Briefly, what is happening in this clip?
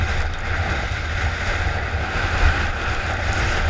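Board or skis sliding and scraping over snow at speed, under a steady rumble of wind on the microphone.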